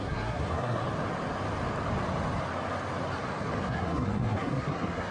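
Steady rushing of a small waterfall spilling over a stone ledge into a pool. Wind buffets the microphone with low rumbles from about three and a half seconds in.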